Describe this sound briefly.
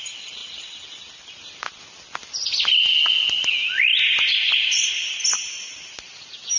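Birds chirping.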